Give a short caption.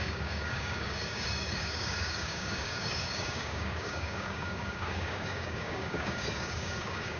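Canadian Pacific freight train rolling past, its wheels squealing in thin high tones over the steady rumble and rattle of the cars.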